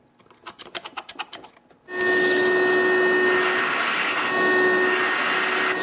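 A slotted screwdriver scrapes carbon deposits off a two-stroke chainsaw's exhaust port in short strokes. About two seconds in, a shop vac starts and runs steadily, its hose sucking the loosened carbon out of the port.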